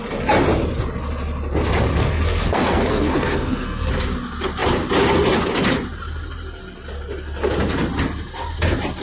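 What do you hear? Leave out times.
Automated side-loader garbage truck with a natural-gas engine running steadily while its hydraulic arm lifts and tips a recycling bin: a string of bangs and clattering crashes as the bin knocks against the truck and its contents fall into the hopper.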